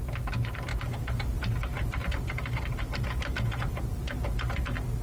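Typing on a computer workstation keyboard: a quick, uneven run of key clicks as a sentence is typed, slowing to a few last keystrokes about four and a half seconds in.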